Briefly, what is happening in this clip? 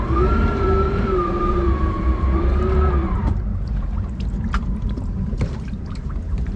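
Wake boat's inboard engine rumbling slowly in and out of gear as it comes up to a dock, with scattered small knocks and splashes.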